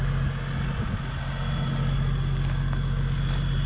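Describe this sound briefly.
Vehicle engine running steadily at a constant pitch.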